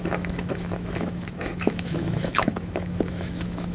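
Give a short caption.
Close-miked mouth sounds of eating soft tiramisu cake: chewing and lip smacks with many short, sharp clicks, over a steady low hum.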